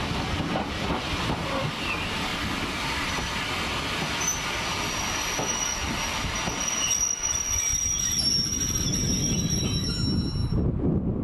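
Passenger coaches rolling past on the rails, the wheels rumbling and clattering, with a steady high-pitched wheel squeal coming in about four and a half seconds in and holding as the last coach goes by. Near the end the train sound cuts off suddenly to wind rumbling on the microphone.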